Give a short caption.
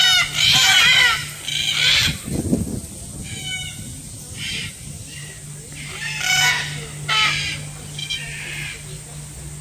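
A flock of black cockatoos calling.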